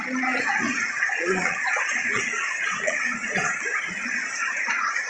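Shallow stream water rushing over stones and through a rock-filled gabion weir, a steady even wash, with indistinct low voices under it.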